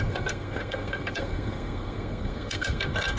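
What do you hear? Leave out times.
Small metal parts clicking and clinking as a Z clamp and its bolt are fitted by hand onto a metal motorcycle bash plate, in several short clusters of light taps.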